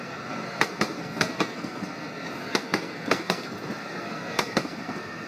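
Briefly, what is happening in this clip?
NJ Transit Multilevel commuter train rolling past along the platform, its wheels clicking over rail joints, often in pairs, over a steady rumble.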